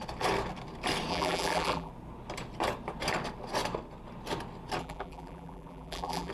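Metal cutlery clinking as knives, forks and spoons are put into a drawer organizer tray: a burst of clattering about one and a half seconds in, then scattered single clinks.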